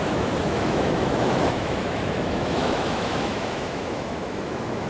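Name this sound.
surf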